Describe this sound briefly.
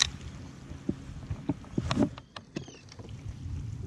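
Pedal-drive fishing kayak under way: a low rumble of water against the hull and wind on the microphone.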